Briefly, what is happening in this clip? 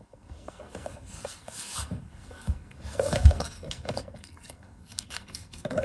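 A senior Pekingese chewing and crunching a dried treat, with irregular wet mouth clicks and tearing bites.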